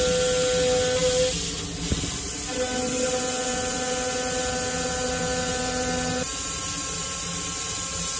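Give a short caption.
CNC milling spindle with a small end mill cutting a titanium plate: a steady machine hum and hiss whose tones shift several times during the cut.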